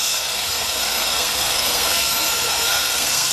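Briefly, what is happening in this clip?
Handheld circular saw cutting through the edge of an aluminium boat-propeller blade: a loud, steady, high-pitched cutting noise that dips briefly several times as the cut eases and resumes.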